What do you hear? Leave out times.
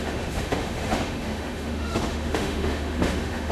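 Passenger train departing and picking up speed: a steady low rumble of the coach running.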